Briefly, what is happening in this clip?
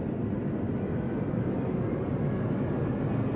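A steady low rumbling drone, slowly growing louder.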